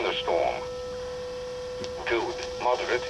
workum, het zool: marina, berth h - the city, the country & me: marina, aboard a sailing yacht
listening to the wheather forecast of the netherlands coastguard at 11 p.m.
the city, the country & me: july 21, 2009
Workum, The Netherlands